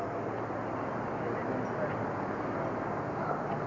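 Steady outdoor background noise from the course: an even rush at a constant level, with no distinct events.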